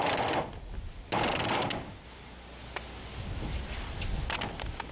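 Roll of adhesive tape being pulled out in two long strips, each giving a loud rapid crackle as it peels off the roll, followed by a few light clicks and knocks.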